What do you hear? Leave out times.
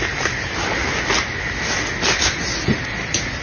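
Hands unfolding and handling a cotton T-shirt: faint fabric rustling with scattered light clicks.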